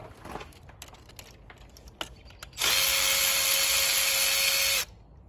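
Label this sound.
electric ratchet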